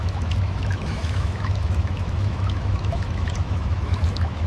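River water flowing, a steady rushing with a low rumble underneath.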